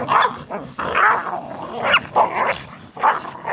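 Two laika dogs fighting, growling and barking at each other in a quick series of about half a dozen harsh bursts.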